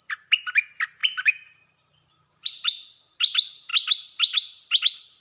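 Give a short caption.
Stripe-throated bulbul singing: about eight phrases of fast, chattering repeated notes separated by short pauses.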